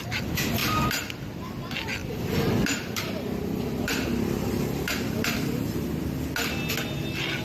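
A metal scoop scraping and clinking against a large steel tray of chicken biryani as rice is dished out, with irregular sharp clinks about once a second.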